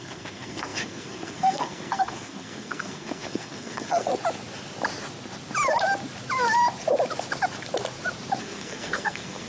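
Dalmatian puppies nursing, giving short squeaky whimpers, most of them bunched together in the middle, amid small scattered clicks.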